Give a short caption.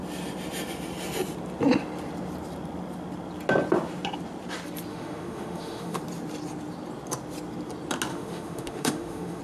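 Wood pieces and a hand plane handled on a workbench: scattered knocks and taps as pieces are set down and fitted.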